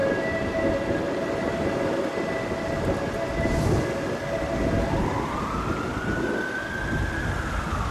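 Police car siren sounding in slow traffic, changing about halfway to a slow wail that rises and then falls, over a steady rumble of traffic. Near the end it cuts abruptly to the noise of a busy street.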